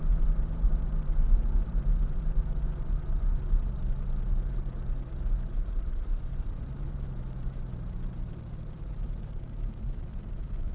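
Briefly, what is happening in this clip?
Car engine heard from inside the cabin while driven at speed on a circuit, over a constant low road and wind rumble.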